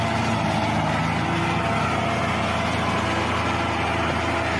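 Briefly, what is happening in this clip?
Tractor engine sound running steadily.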